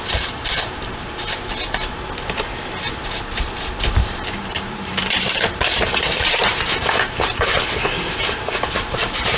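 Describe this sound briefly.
Paper and fabric being handled and rubbed on a craft mat while its edges are inked.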